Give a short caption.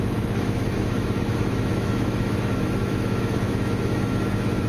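Cummins ISL9 diesel engine of a Nova Bus LFX city bus running steadily under way, heard from inside the passenger cabin as a continuous low drone with a thin steady whine above it.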